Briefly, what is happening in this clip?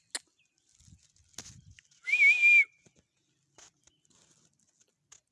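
Peacock calling.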